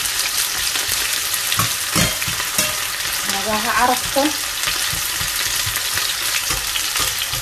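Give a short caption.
Sliced raw onions sizzling in hot oil in a stainless steel frying pan, a steady frying hiss. A metal slotted spatula stirring them scrapes and clicks against the pan now and then.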